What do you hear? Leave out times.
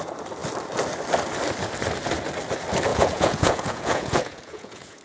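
Woven sack of live crabs rustling and crackling as it is handled right against the microphone, with many irregular clicks and scrapes that swell and fade unevenly.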